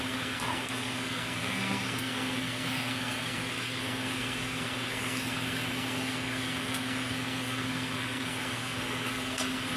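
Steady low hum with an even hiss of room background noise, unchanging throughout, with no distinct events.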